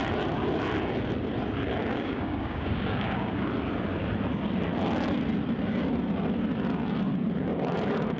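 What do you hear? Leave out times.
USAF F-16 Fighting Falcon's General Electric F110 turbofan roaring through a display pass.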